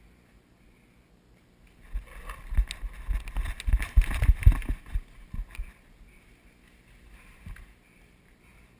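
Running footsteps over dirt and gravel, with the head-mounted action camera's microphone jolting and rubbing at each stride. The sound starts about one and a half seconds in, lasts about four seconds as a run of irregular thumps, and settles when the runner reaches cover.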